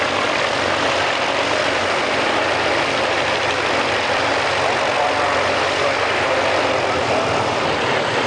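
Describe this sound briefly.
Nord Noratlas's Hercules sleeve-valve radial engine running steadily at low power on the ground, one propeller turning while the other engine stands stopped.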